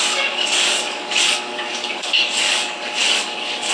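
Aerosol can of wax-based chain lube sprayed onto a suspension fork's stanchions in about seven short hissing bursts, roughly half a second apart.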